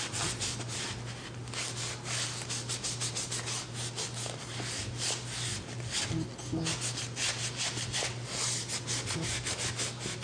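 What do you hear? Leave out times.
Cloth rubbing mineral oil into an olive-wood spoon: a long run of faint, quick brushing strokes with a couple of short pauses.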